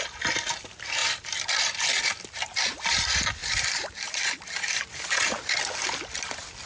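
Pole jabbed repeatedly into shallow floodwater, splashing and sloshing as it stirs leaves and debris to unclog a buried culvert. The splashes come irregularly, a few each second.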